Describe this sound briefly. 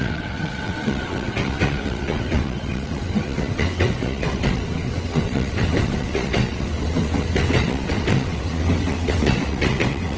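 JR electric commuter train rolling slowly past on the station tracks, a steady rumble with repeated wheel clicks over the rail joints.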